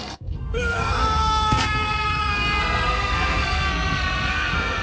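A man's long held scream of falling, sinking slightly in pitch, over a loud low rumble that starts about half a second in.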